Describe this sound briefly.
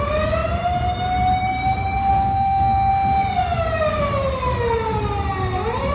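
Police-style vehicle siren wailing in slow cycles.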